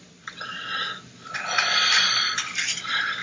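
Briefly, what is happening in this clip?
Small plastic clicks and scraping from a Speedglas 9000V welding hood's battery holder as fingers pry its two CR2032 coin-cell batteries out.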